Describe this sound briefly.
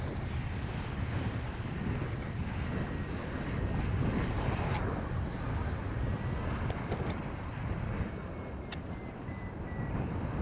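Airflow buffeting the microphone of a camera carried by a paraglider in flight.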